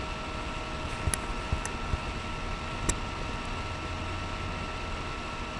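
Steady background hum with a thin high whine through it, broken by a few small sharp clicks, the sharpest about three seconds in.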